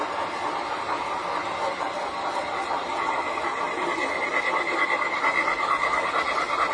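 Tinplate toy train running on the layout track: a steady whirring rumble of motor, gears and wheels, growing louder about three seconds in as the locomotive comes past.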